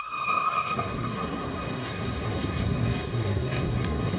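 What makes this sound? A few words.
steam train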